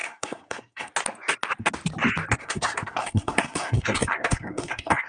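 Several people clapping over a video call: scattered claps at first, building to dense applause about a second in.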